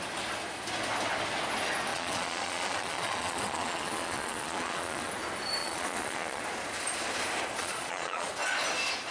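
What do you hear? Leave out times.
Freight train's tank cars and covered hoppers rolling past close by, steel wheels clacking irregularly over the rail joints with a steady rumble, and a faint high wheel squeal at times.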